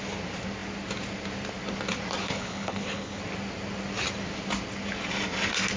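A scratch-off lottery ticket being handled and slid out from under a clipboard's metal clip: a few faint light clicks and paper rustles, the sharpest about five and a half seconds in, over a steady low hum.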